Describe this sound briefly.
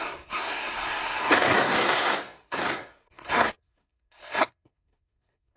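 Cordless drill driving a screw into a 2x4 cross brace.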